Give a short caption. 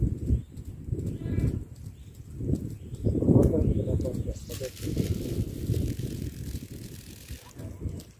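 Handline being cast from a hand-held spool: after the throw.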